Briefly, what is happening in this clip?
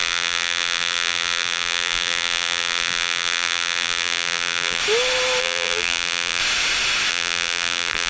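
Steady rush of a waterfall pouring over a rock face.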